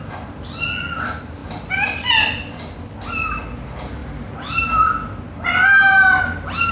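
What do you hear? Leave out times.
Kittens and their mother cat meowing back and forth.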